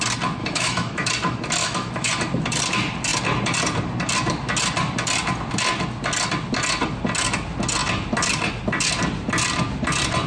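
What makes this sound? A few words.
ratchet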